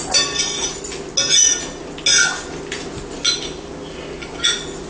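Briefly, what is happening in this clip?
Metal forks clinking and scraping against dinner plates: many short, irregular clinks as the last bits of food are picked up. A steady low hum runs underneath.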